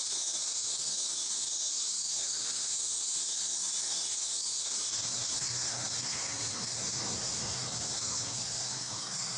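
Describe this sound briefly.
Steady, high-pitched drone of an insect chorus.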